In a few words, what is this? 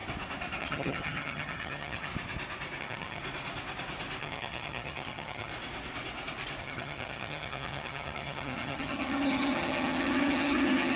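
steam whistle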